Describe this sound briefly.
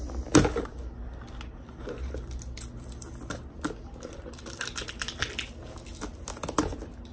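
A cardboard mailing tube being worked open by hand.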